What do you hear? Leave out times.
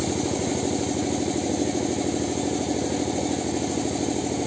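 An engine running steadily at an even idle, a constant low hum that does not change in speed or level, with a few faint high chirps over it.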